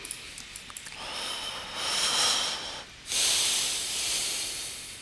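A person breathing close to the microphone: a long breath in, then, after a brief pause, a louder breath out that slowly fades away.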